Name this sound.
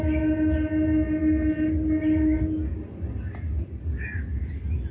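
horn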